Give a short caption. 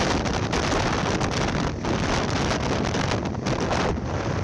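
Loud wind noise buffeting the microphone on a motorcycle riding at road speed.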